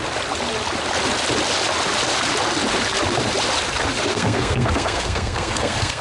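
Several people wading through shallow water, legs splashing and sloshing, with wind buffeting the microphone, strongest about four and a half seconds in.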